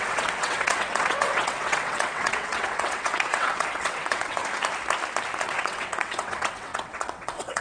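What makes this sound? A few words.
applause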